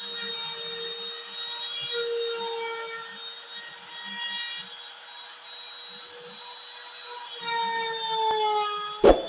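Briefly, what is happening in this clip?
Homemade CNC router's spindle motor running with a steady high-pitched whine, its pitch wavering slightly as the bit carves MDF, with a light rasp of cutting underneath.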